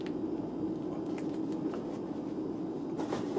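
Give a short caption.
A steady background hum, with a few faint clicks and rustles as a plastic action figure and its soft coat are handled by hand.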